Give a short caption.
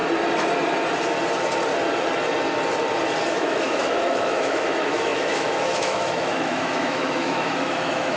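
Massey Ferguson 2220 tractor's engine and PTO-driven mower running steadily under load, heard from inside the cab, with a steady whine over a hiss of cutting.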